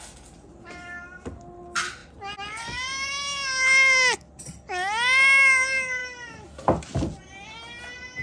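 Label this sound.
cat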